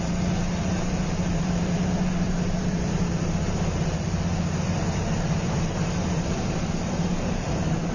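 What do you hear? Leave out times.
Steady engine and road noise of a sleeper bus heard from inside its driver's cab.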